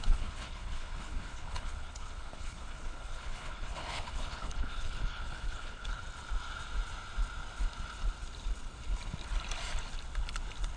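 Wind buffeting the microphone in an uneven low rumble, with shallow sea water lapping around a wading angler.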